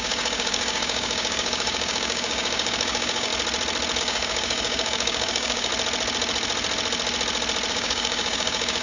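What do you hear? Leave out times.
Commercial embroidery machine running at speed, stitching down a sublimated twill applique: a steady, fast needle clatter.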